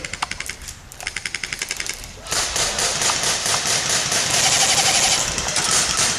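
Airsoft rifle firing on full auto: two rapid bursts of about a second each, a dozen or so shots a second. A louder, continuous rough rattling noise follows from about two and a half seconds in.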